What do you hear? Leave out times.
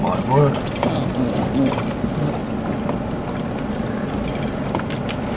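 Four-wheel-drive vehicle driving on a rough unsealed dirt road, heard from the cab: steady low road rumble with frequent knocks and rattles as it goes over the bumps.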